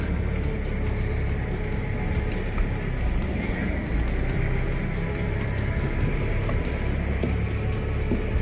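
Fishing boat's engine running steadily under way, a constant low drone mixed with the noise of water and wind.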